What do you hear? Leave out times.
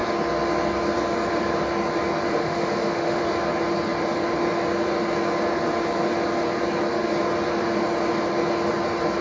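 Steady background hum with a faint hiss, holding two constant tones and no separate sounds.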